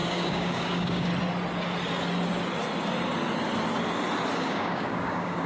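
Road traffic: a motor vehicle running steadily, with an even hum under a broad rushing noise.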